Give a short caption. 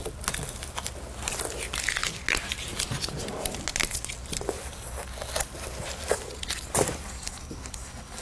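Adhesive-backed hook-and-loop strips being handled and pressed onto the foam back of a carpet tailgate liner: faint crinkling and scattered light clicks.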